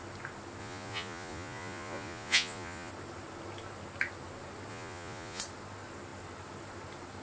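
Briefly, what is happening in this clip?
Beef kababs shallow-frying in hot oil as they brown: a steady low sizzle with scattered sharp pops of spitting oil.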